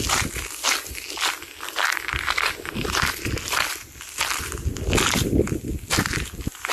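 Footsteps crunching on a dirt-and-gravel path at a steady walking pace, one step roughly every half to two-thirds of a second.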